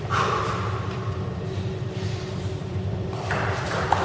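Table tennis rally: a table tennis ball knocked between bats and table, with the sharpest tick about four seconds in, over a steady low hum.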